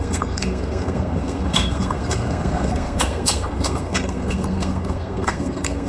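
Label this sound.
cat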